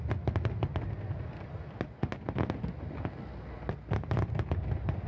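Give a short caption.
Aerial firework shells bursting in a rapid barrage: many sharp bangs close together over a continuous low rumble.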